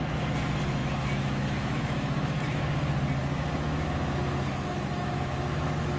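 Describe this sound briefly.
Metra EMD F40PH-3 diesel locomotive running with a steady low engine drone as it moves its commuter train through the station.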